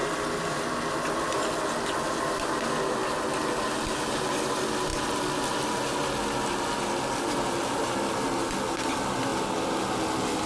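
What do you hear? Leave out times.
Omena (small dried sardines) with tomatoes and onions sizzling as they fry in a non-stick pan. A metal spoon stirs them and now and then clicks and scrapes against the pan.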